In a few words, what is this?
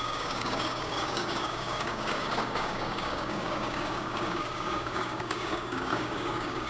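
machinery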